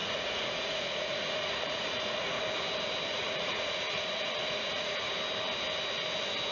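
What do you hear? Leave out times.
Lockheed C-5 Galaxy's four turbofan engines running steadily while the aircraft taxis: an even jet roar with two steady whining tones, one middling and one high.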